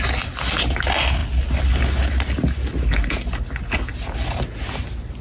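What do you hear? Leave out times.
A cat crunching and chewing a small dry Ciao Churu Bits treat.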